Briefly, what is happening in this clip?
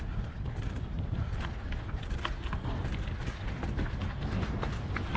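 Riding a mountain bike on a rough trail: wind buffets the microphone as a steady low rumble, with scattered clicks and rattles from the tyres and bike on stony ground.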